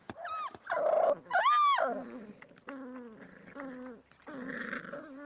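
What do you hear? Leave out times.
Beagle puppies play-fighting.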